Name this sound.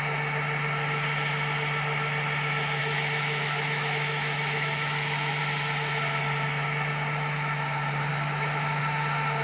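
crane engine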